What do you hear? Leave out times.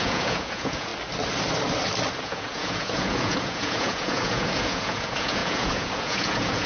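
Large palm fronds rustling and scraping in irregular bursts as they are handled and laid onto a hut roof for thatch, with an occasional sharp knock.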